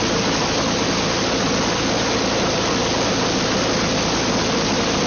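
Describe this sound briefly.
Merlin V12 aero engine running on a stand through its open stub exhausts, very loud.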